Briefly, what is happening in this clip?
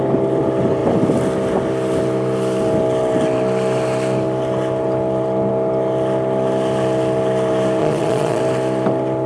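Small fishing boat's motor running steadily under way at an even pitch.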